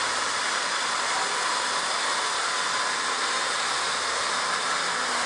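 Handheld electric car polishers running steadily on a car's painted hood: a continuous whirring hiss with a faint steady whine.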